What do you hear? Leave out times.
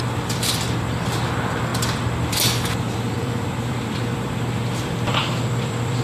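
Cordless drill running in three short bursts against a wall, its motor whining.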